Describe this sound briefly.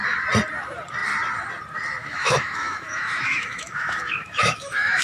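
A chorus of birds calling steadily, with several short thumps scattered through it.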